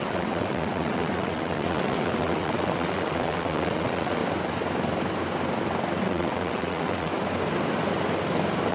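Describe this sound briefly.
Lockheed P-38F Lightning's liquid-cooled Allison V-1710 V-12 engines running steadily during a ground run, a loud, even engine roar with fast low pulsing and no change in pitch.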